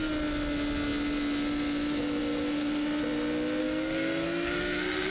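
Honda CBR600RR inline-four engine at high revs, heard from an onboard camera over steady wind rush. Its pitch sags slightly, then climbs steadily as the throttle is opened through the corner, with a brief step down near the end.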